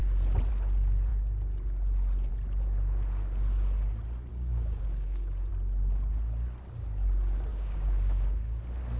Curonian lagoon, Lithuania, in the boat
Curonian lagoon. Historical wooden boat strugling with wind. Recorded with tiny Instamic recorder.